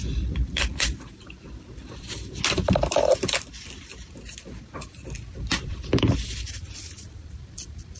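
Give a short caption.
Chisel tip of a Touch alcohol marker rubbing back and forth on paper, a faint scratchy scraping.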